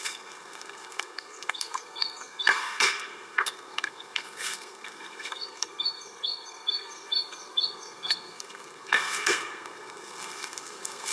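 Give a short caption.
Archery with a wooden longbow.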